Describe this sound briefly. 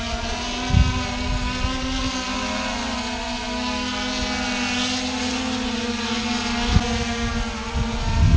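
Hubsan X4 quadcopter's propellers whining in flight, several tones drifting up and down in pitch as it manoeuvres.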